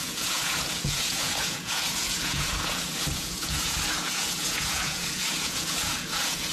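Gloved hands kneading and squeezing a raw ground beef mixture in a bowl: irregular squishing and rustling of meat and thin plastic gloves.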